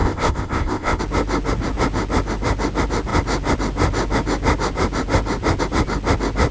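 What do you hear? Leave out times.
Breath of fire: rapid, even, forceful breathing through the nose, faint and kept up without a break.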